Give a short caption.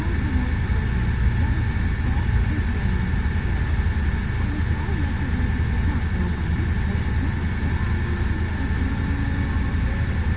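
2019 Blue Bird Vision school bus idling at a stop, a steady low rumble.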